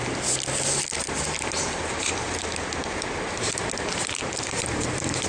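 Plastic wrapper of a Peperami meat stick crinkling and tearing as it is peeled off by hand, a scatter of short sharp crackles, over a faint low hum.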